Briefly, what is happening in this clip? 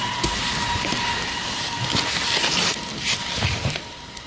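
Snow brush pushing and sweeping heavy, wet snow: irregular crunching and scraping swishes, with sharp clicks and knocks now and then as the brush head strikes.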